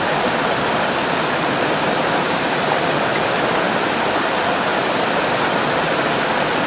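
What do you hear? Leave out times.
Steady rush of a mountain stream running over rocks.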